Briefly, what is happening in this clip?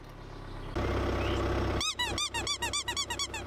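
A car tyre rolling slowly over toys and crushing them. Plastic crackles and snaps in a long run of sharp cracks, and rubber toys being squashed give out wavering squeaks in two short bursts.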